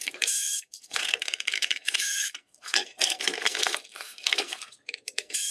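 Cordless drill-driver running in several short bursts of whine to back out T15 Torx screws from a plastic headlight housing, with rapid clicking and rattling of the screws and plastic in between.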